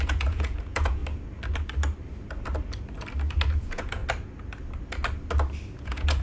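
Computer keyboard typing: irregular runs of key clicks as a line of code is entered, over a low hum that swells and fades.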